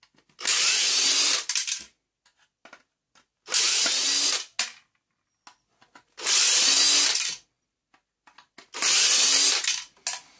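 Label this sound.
power drill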